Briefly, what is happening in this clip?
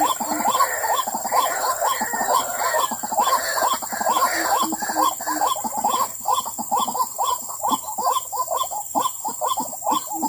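White-breasted waterhen calls.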